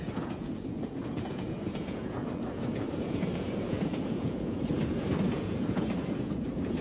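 Passenger train running along the track: a steady rumble of wheels and carriage, heard from inside the car.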